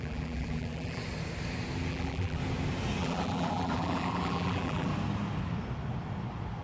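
A road vehicle passes by: its noise swells to a peak about halfway through and then fades away, over a steady low rumble.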